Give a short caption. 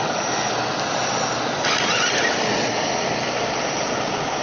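Baitcasting reel being cranked against a heavy fish, over a steady rushing background.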